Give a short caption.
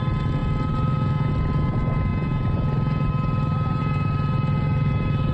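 Motorcycle engines running steadily at road speed, with heavy wind rumble on the microphone, forming one loud, continuous drone.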